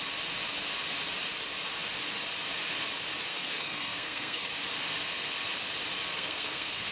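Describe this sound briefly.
Steady, even hiss, unchanging throughout.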